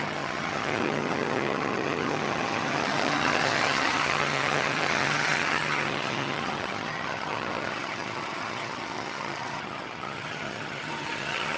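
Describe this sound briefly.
City street traffic: cars and trucks passing on the road, their engines rising and falling in pitch as they go by. The sound changes abruptly several times at cuts in the recording.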